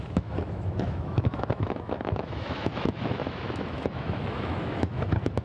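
Aerial fireworks going off: many sharp bangs and pops in quick succession over a continuous crackle.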